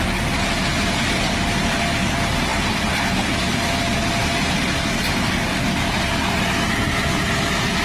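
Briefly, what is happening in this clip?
Engine of an HMC350 self-loading concrete mixer running steadily, with a few short sharp knocks here and there.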